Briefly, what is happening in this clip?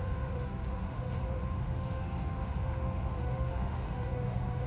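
Dubai Metro Red Line train running along elevated track, heard from inside the carriage: a steady low rumble with a faint steady hum and occasional light ticks.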